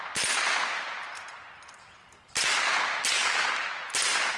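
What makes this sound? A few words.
rifle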